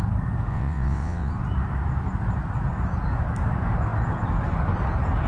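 Outdoor ambient noise: a steady low rumble with faint bird chirps now and then.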